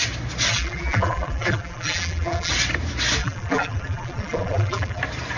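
Screwdriver and screw working into an old muzzle-loading rifle's wooden stock and metal fittings: short rubbing scrapes broken by a few sharp metallic clicks.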